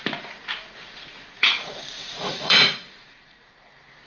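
Kitchenware knocking and clattering, like a utensil striking a bowl or pan: a few light clicks, then two louder knocks about a second apart. The sound then cuts off suddenly.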